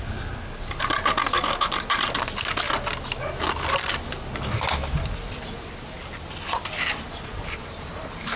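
Scissors cutting a thin, clear vacuum-formed plastic stencil sheet, with the sheet crackling as it is handled: a rapid run of snips from about a second in, a sharp snip near the fifth second, then a few scattered snips and crackles.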